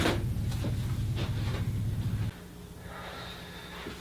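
A few soft taps and rustles of a person moving off over a low room hum. About two and a half seconds in the hum drops suddenly to a quieter, steadier room tone.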